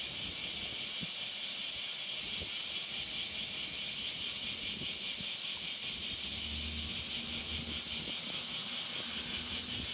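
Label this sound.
car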